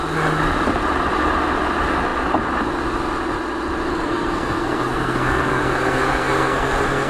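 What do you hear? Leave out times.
2006 Porsche 911 Carrera 4's 3.6-litre flat-six engine and exhaust running at highway cruise, heard close to the exhaust, with several short surges in the engine note where the throttle is opened.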